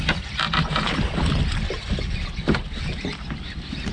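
Steady low rumble of wind and water on an open bass boat, with a few short sharp knocks and clicks.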